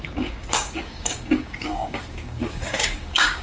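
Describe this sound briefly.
A person chewing a slice of pepperoni pizza, close to the microphone.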